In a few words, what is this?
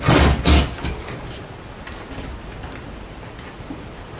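rotary cutter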